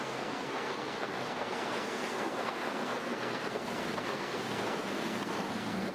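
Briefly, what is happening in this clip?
Waves and surf washing through an ocean inlet, with wind on the microphone.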